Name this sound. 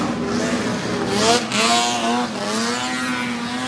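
snowmobile engine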